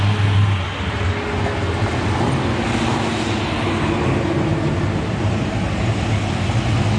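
Classic cars driving slowly past one after another, engines running over steady road noise. A strong low engine note from a passing car fades about half a second in.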